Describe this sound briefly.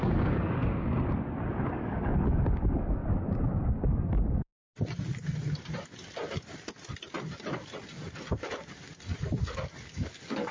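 Low, heavy storm rumble with wind buffeting the microphone.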